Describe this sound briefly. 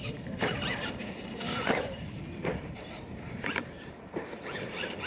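Radio-controlled monster trucks driving on dirt. Their motors and gears whine up and down in short rising and falling runs as the throttle is worked, with several sharp knocks as they land off ramps.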